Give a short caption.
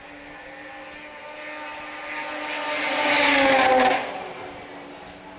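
Racing snowmobile passing by.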